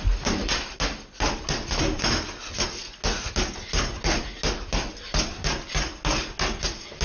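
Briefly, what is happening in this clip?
A free-standing punch ball on a stand being hit over and over.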